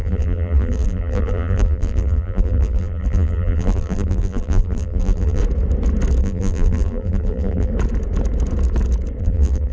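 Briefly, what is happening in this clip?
Mountain bike descending a dirt forest trail at speed, heard through the rider's camera microphone: a steady heavy low rumble of wind on the mic and tyres on dirt, with scattered clicks and rattles from the bike over the rough ground.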